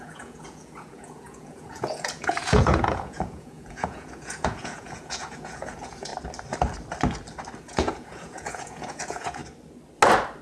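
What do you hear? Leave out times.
Plastic spoon stirring homemade slime in a plastic bowl: irregular clicks, knocks and wet scraping of the spoon against the bowl.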